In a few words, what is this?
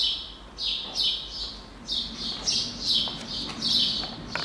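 bird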